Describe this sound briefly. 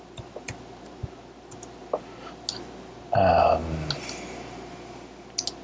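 Computer keyboard keys clicking as a clip name is typed: scattered keystrokes.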